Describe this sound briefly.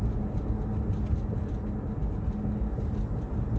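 Steady low rumble of a car driving: engine and road noise with no breaks or changes.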